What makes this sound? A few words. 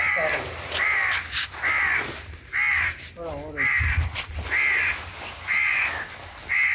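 crow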